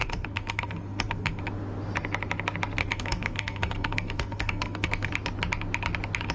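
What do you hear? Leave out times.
Fast, continuous typing on a Through75 mechanical keyboard.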